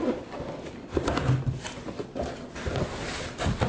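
Large cardboard appliance box being handled and opened: irregular rustling, scraping and knocks of cardboard.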